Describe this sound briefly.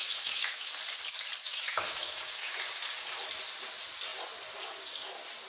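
Sliced onions sizzling in hot vegetable oil in an aluminium pot: a loud, even hiss that slowly softens as they fry. They are stirred with a wooden spatula, with a few short knocks now and then.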